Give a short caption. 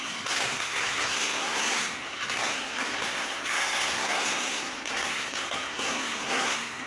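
Electric drum-type drain-cleaning machine running, its steel cable rattling and scraping in the drum as it is fed into a clogged kitchen floor drain.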